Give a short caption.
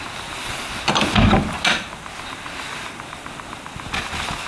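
Handling noise and scattered knocks from someone moving through a room and working doors.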